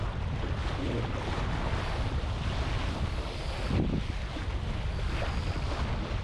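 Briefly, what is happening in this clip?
Wind buffeting a deck-mounted action camera's microphone, with water rushing and splashing past the hull of a Laser dinghy sailing fast in a fresh breeze. The sound is a steady, heavy rush with occasional louder splashes.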